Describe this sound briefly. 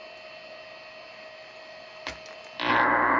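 Kenwood TS-440S HF transceiver.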